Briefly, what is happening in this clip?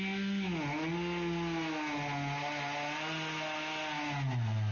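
Stihl MS 661 two-stroke chainsaw running at high revs while cutting into a cork oak stump.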